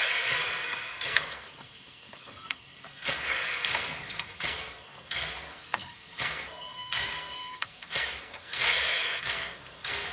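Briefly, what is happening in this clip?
Geared steam locomotive No. 6 moving slowly.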